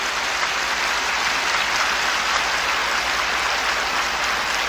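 A very large crowd applauding, a dense, even clatter of clapping that swells over the first second or two and then holds steady.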